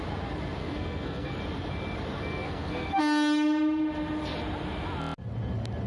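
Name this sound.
train horn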